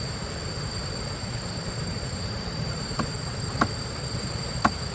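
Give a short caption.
Insects droning steadily in two high, even tones.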